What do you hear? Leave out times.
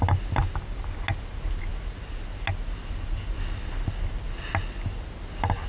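A climber's hands, shoes and gear scraping and knocking on granite right next to a body-worn action camera: scattered sharp clicks over a steady low rumble.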